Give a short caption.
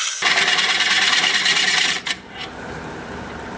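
A bowl gouge cuts into a cracked juniper blank spinning on a wood lathe, giving a steady scraping hiss of shavings over the lathe's running.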